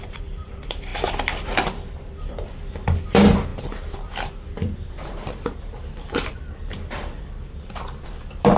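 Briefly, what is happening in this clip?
A small cardboard charger box and its paper leaflets being handled and set down on a glass tabletop: scattered light taps, clicks and rustles.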